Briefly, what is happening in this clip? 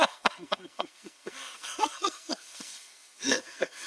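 A man imitating a horse's whinny with his voice in several short bursts, mixed with laughter.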